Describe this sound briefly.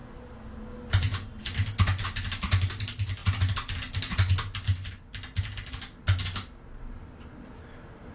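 Typing on a computer keyboard.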